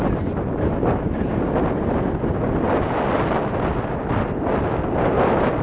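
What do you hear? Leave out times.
Steady low rumble of a Falcon 9's first stage, its nine Merlin 1D engines still burning, heard from miles away and mixed with wind buffeting the microphone.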